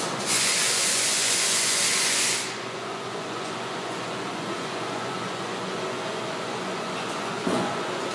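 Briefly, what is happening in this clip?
Penta Automatic hot-air solder leveling machine running with a steady mechanical noise.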